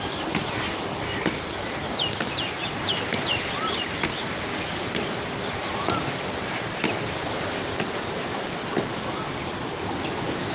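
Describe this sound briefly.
Steady rush of fast-flowing canal water below a bridge.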